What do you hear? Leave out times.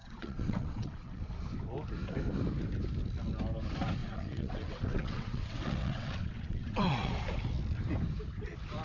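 Wind buffeting the microphone over the wash of water around a boat at sea.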